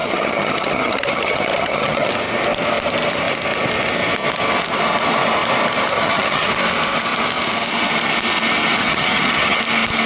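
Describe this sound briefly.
A wooden model building burning and crackling under water spray, over the steady whine of the electric fan and pump motors on radio-controlled firefighting models.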